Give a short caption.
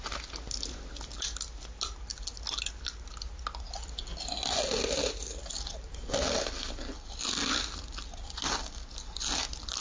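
Crisp crunching bites and chewing of a meringue cookie, close to the microphone.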